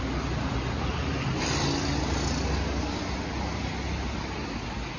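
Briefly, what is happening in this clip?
City street traffic: cars and vans passing with a steady low engine and tyre rumble.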